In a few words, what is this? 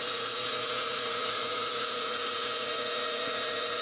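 vehicle lift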